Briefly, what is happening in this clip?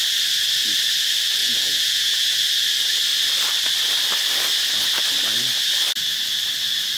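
Dense insect chorus droning steadily at one high pitch.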